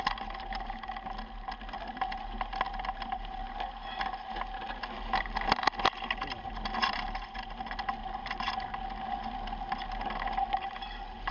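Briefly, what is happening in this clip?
Mountain bike rolling over a dry dirt trail, heard from a camera mounted on the bike.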